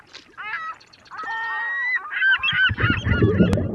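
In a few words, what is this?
birds, water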